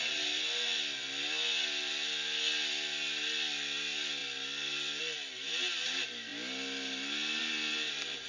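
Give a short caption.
Dirt bike engine heard from on the bike while riding through soft sand.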